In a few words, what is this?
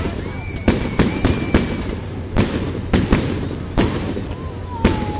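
fireworks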